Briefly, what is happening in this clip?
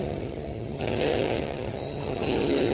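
A squash ball knocked around the court, a few sharp knocks of ball on racket and walls, with brief high squeaks of court shoes on the wooden floor.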